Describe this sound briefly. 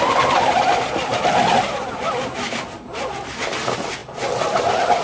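Whine of a 3D-printed RC snowcat's drive motor and belt transmission running its plastic tracks under a heavy load of about 48 water bottles.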